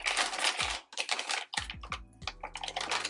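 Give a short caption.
A bag of Pup-Peroni dog treats crinkling as it is handled and opened, in bursts of dense crackling with short pauses.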